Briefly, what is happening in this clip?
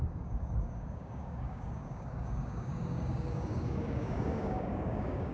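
Road traffic noise: a steady hum of passing cars.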